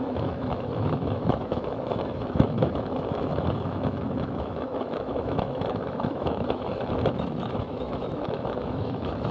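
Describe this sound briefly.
Plarail toy train running along plastic track, picked up by a camera car riding on the train: a steady rattling rumble from the battery motor and plastic wheels, with irregular sharp clicks.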